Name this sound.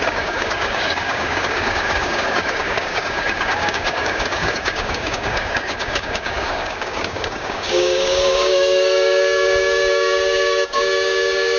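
steam train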